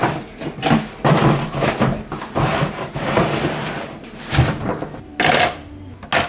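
Cardboard egg cartons and a plastic bin liner rustling and crinkling as waste is pushed into the pull-out paper drawer of an IKEA recycling bin, with scattered knocks and two sharp knocks near the end.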